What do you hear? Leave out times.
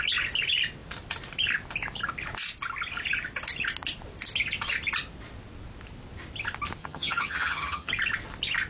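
Pet budgerigars chattering: a continuous run of short chirps and squawks.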